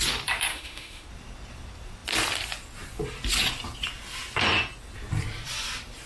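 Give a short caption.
Electrical cables with small plastic plug connectors being gathered up and put down on a workbench mat: a few scattered rustles and light clacks.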